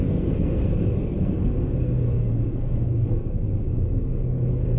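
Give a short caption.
Ford Focus RS (mk3) 2.3-litre turbocharged four-cylinder heard from inside the cabin at track speed, with loud engine, tyre and wind noise.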